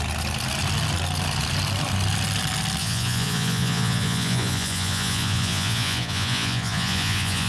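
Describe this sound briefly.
Demolition derby trucks' engines running at idle, a steady low drone with a hiss of noise over it.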